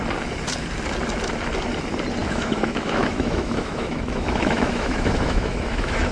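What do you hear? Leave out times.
Mountain bike descending a dirt singletrack: steady wind rush on the handlebar-mounted microphone over the tyres rolling on dirt and the bike rattling.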